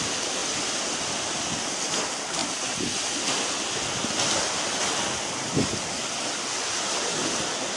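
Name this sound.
surf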